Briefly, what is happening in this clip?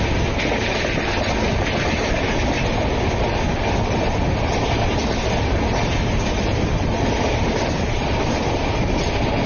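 Wheels of an LHB passenger coach running fast on the rails, heard from the open coach side: a steady, loud rumble of track noise with rushing air.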